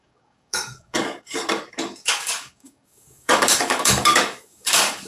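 Kitchen utensils and small bowls being handled: a series of short clinks and knocks, with the loudest clatter a little before three and a half seconds in.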